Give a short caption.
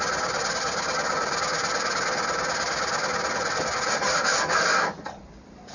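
Back of a steel Stanley chisel rubbed back and forth on the coarse 360-grit side of a wet diamond sharpening plate, a steady scraping rasp as the back is flattened at the tip.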